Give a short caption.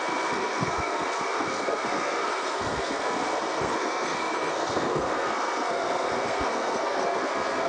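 Steady road and engine noise of a car driving at speed, heard from inside the cabin, with a few faint steady whining tones under the even rumble.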